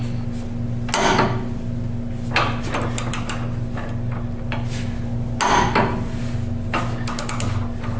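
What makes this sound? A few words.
ratchet wrench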